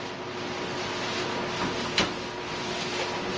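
Thin clear plastic laundry bag crinkling and rustling as folded clothes inside it are pressed and smoothed flat by hand, with a sharp crackle about two seconds in, over a steady machine hum.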